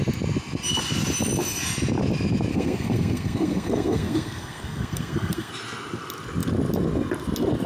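DN700 manual push sweeper rolling over stone paving, its wheels and side brush rattling and scraping with an uneven, clattering rumble. A brief high squeal comes about a second in.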